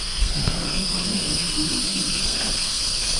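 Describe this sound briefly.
A steady, high-pitched chorus of insects, with faint murmuring voices of other people underneath.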